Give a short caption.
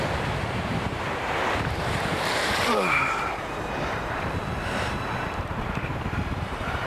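Sea waves washing and breaking against jetty rocks, rising and falling in swells, with wind buffeting the microphone.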